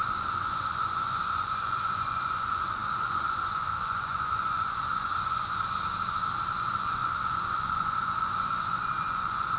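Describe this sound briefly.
A dense chorus of many cicadas: an unbroken, even drone with a fainter, higher hiss above it that swells a little now and then.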